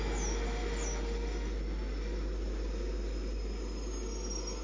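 Empty container flat wagons of a freight train rolling slowly past: a steady rumble and rattle of wheels on the rails with a faint high squeal, the train running slow on a red signal.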